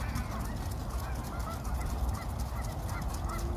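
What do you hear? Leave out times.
Geese honking, many short overlapping calls, over the rapid, evenly spaced ticking of impact sprinklers watering a field.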